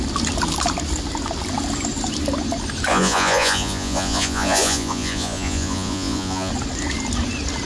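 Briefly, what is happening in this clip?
Small terriers wading in a shallow, muddy creek pool: faint water sloshing and soft splashes.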